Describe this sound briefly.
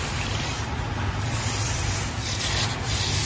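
Paintbrush bristles scrubbing over a cast-iron brake drum, spreading a thick rust converter, over a steady low hum.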